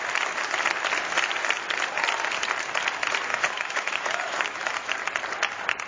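Audience applauding after a stage performance, dense clapping that thins out near the end.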